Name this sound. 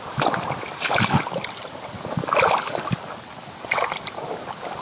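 water splashing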